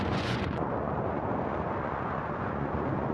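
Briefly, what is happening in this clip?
Wind rushing on the microphone of a moving car, over steady road and vehicle noise.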